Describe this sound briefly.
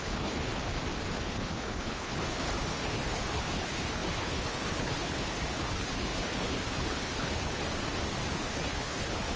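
Steady, even rushing noise with no breaks and no distinct sounds standing out.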